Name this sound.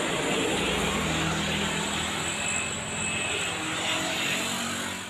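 bus engine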